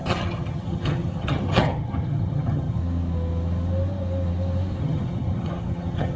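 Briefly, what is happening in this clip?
Komatsu PC210 hydraulic excavator's diesel engine running steadily under digging load.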